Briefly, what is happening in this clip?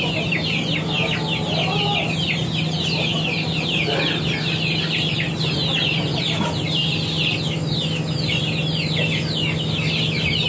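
Chickens calling without a break, many short high calls overlapping, over a steady low hum.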